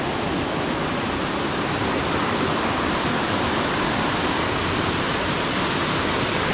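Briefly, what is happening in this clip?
Shallow rocky creek water rushing steadily over stones.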